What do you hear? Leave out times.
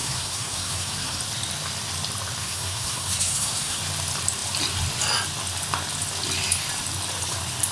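Potato tikkis frying in hot oil in a kadhai.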